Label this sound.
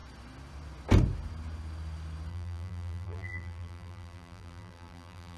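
car door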